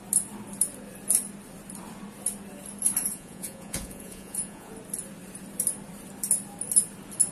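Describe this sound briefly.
Wooden rolling pin rolling out a block of laminated pastry dough on a stone countertop.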